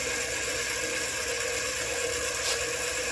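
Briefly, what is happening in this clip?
Mini metal lathe running steadily with a PVC pipe elbow spinning in its chuck, a whir with a steady hum.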